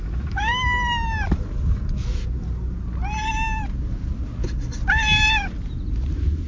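Ginger tabby cat meowing three times: a longer meow about half a second in, then two shorter ones a couple of seconds apart.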